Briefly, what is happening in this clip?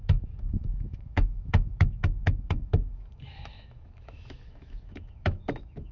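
A quick run of sharp taps and knocks as foil-faced butyl sound-deadening mat is pressed down onto a car's sheet-metal floor pan.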